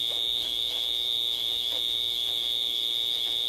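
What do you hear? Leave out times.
Night insect chorus: a steady, high, shrill trilling that holds unbroken throughout.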